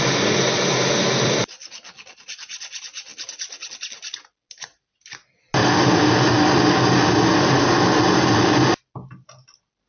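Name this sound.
welder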